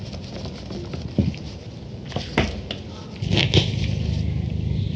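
Small metal tools clicking and tapping against camera body parts and the lens mount, with a few sharper ticks, the loudest about three and a half seconds in. A steady low hum comes in at about the same point.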